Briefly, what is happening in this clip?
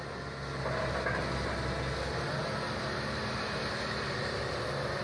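Diesel engines of crawler excavators running steadily under working load: a Kobelco excavator working its boom to recover a Komatsu excavator stuck in mud.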